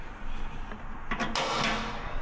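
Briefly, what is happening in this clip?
A handful of sharp clicks and knocks.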